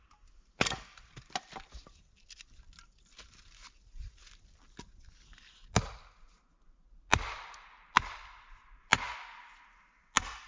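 Wood being chopped with an axe: about eleven sharp blade strikes at an irregular pace, the louder later ones each trailing off in a short crackle as the wood splits. This fits splitting kindling splints for a campfire.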